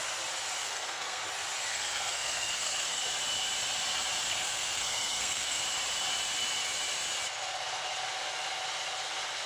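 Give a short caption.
Sawmill band saw running and cutting lengthwise through a log.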